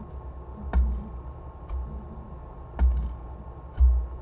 Sound effects > Objects / House appliances
A plastic cup picking up and setting down.